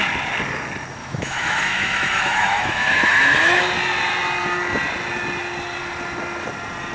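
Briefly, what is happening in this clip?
Electric motor and propeller of a GWS Corsair foam RC plane: revved briefly.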